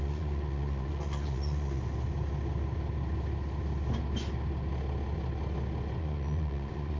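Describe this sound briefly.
Cummins ISL9 inline-six diesel of a NABI 40-SFW transit bus heard from on board, running at a steady low hum.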